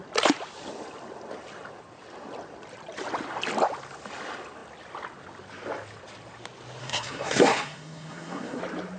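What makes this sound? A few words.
waves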